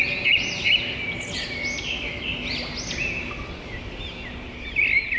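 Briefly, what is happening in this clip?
A group of birds chirping, many short rising and falling calls overlapping over a faint background.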